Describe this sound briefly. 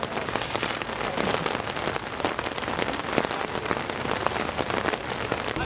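Steady rain falling close to the microphone, a dense hiss made of many small drop hits.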